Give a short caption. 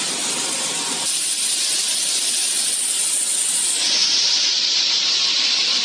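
French fries production line machinery running: a steady rushing noise from the conveyor and the air-blower fans over the belt.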